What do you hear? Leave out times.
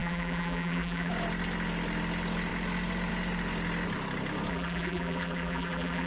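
An orange compact tractor's engine starts up and runs while the tractor pushes a pickup truck.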